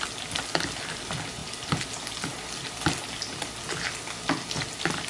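A metal spoon stirring raw chili sambal in a plastic container, knocking against its sides in irregular clicks and taps, over a steady sizzle of tofu frying in oil.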